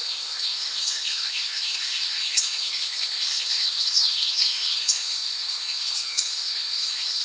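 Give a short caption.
Outdoor ambience: a steady high-pitched insect drone, with frequent runs of quick falling chirps from birds.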